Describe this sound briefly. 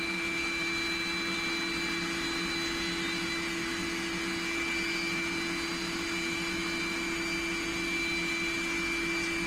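Small forge running steadily: an even rushing noise with a constant hum.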